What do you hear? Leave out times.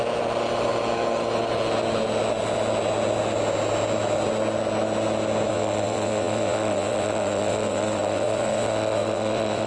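A HobbyZone Super Cub RC plane's electric motor and propeller running steadily in flight, heard up close from a camera on the plane, with air rushing past. The pitch shifts slightly a couple of times.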